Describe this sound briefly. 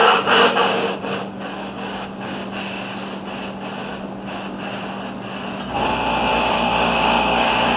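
A cloth rubbing and dabbing against a painted tumbler cup in short scratchy bursts, over a steady electrical hum with several fixed tones.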